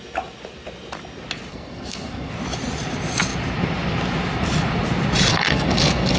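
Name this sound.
toy shovel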